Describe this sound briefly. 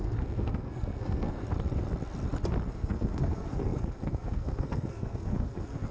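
Wind buffeting a moving GoPro's microphone, a steady low rushing noise while riding along a road.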